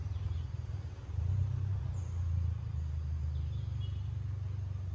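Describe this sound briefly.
Outdoor ambience: a low rumble with a few faint, brief high bird chirps.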